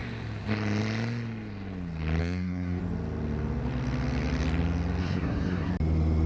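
Land Rover Defender 110 engine labouring as it drives off through soft sand, with a rushing hiss. Its pitch drops and then climbs again partway through. About five and a half seconds in, it gives way to a steadier, louder engine drone heard from inside a vehicle cabin.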